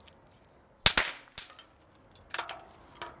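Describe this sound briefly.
Dry sticks cracking and knocking as kindling is broken and laid into a stone tandoor: about nine sharp, irregular wooden cracks.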